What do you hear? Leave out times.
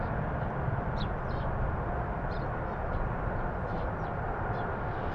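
Jet airliner climbing away after takeoff, heard as a faint, steady distant engine rumble, with birds chirping now and then.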